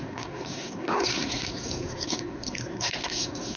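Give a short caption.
Trading-card pack wrappers being torn open and cards handled: irregular short rips, rustles and light clicks.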